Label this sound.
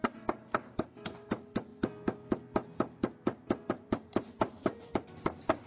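food chopping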